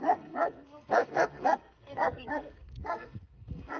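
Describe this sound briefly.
German shepherd barking repeatedly in quick runs of three or four barks with short pauses between.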